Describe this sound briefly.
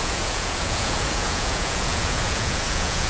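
Steady rush of wind on the microphone, with a deep rumble, mixed with the wash of surf on the beach.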